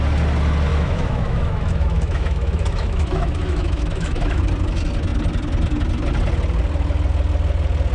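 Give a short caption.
UTB 445 tractor's four-cylinder diesel engine running under way, heard from inside the cab.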